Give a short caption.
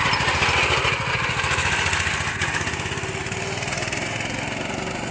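Minibike's small engine running as it is ridden, its pitch rising and falling with the throttle.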